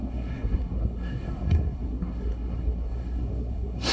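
Low, steady rumble of a vehicle driving slowly while pulling a trailer, heard from inside the cab. A short hiss comes near the end.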